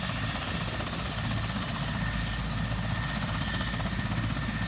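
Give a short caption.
Mil Mi-17 helicopter running on the ground with its main rotor turning, its twin turboshaft engines holding a steady high whine over dense low rotor and engine noise, warming up before take-off.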